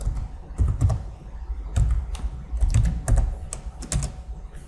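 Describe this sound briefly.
Computer keyboard keystrokes typing a short command: about a dozen separate clicks at an uneven pace.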